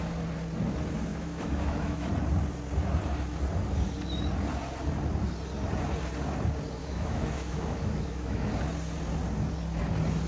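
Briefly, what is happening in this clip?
Hot-water carpet extraction machine running: its wand hisses steadily over a low hum as hot water is sprayed into the carpet and sucked back up.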